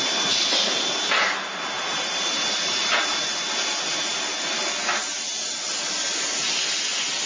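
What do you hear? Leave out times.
Forging-line machinery running.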